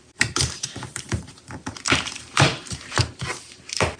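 Plastic shrink-wrap on a sticker book crinkling and tearing in a string of short, irregular crackles as it is slit with a small paw-shaped cutter and pulled off. The loudest crackles come a little past halfway.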